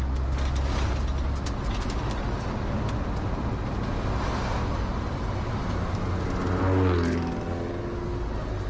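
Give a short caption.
Delivery step van driving, its engine and road noise heard from inside the cab, with scattered clicks and rattles.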